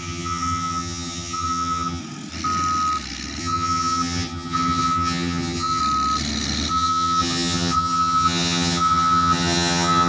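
Caterpillar motor grader reversing: its backup alarm beeps about once a second over the rumble of the diesel engine, growing louder as the machine comes closer.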